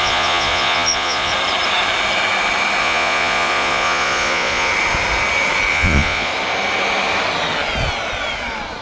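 Magnetic-base drill's electric motor running at speed with a steady whine, then switched off near the end, its pitch falling as it spins down.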